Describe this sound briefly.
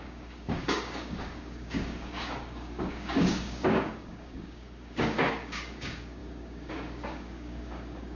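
Kitchen handling sounds: scattered knocks and clicks as things are handled on the counter.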